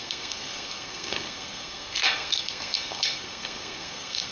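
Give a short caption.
Small plastic DD metal-detector search coil and its wrapped cable being handled and turned over in the hands: a few light clicks and taps.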